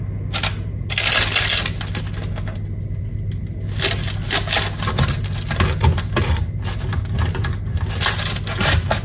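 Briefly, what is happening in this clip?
Pizza wheel cutter rolling through a baked pizza's crust over parchment paper and a metal baking tray: irregular crunching, crackling strokes.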